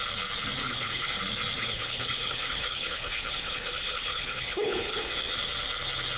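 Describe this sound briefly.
Metal chak-pur sand funnels being rasped, a rod drawn along their ridged sides to trickle coloured sand onto a sand mandala, making a steady, fast metallic rasp with a ringing edge.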